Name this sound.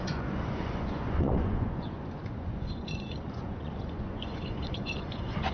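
fishing reel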